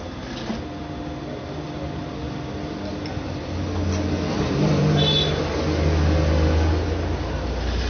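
Sewing machine stitching a gathered fabric frill, running louder from about halfway through until near the end. A light clink comes near the start.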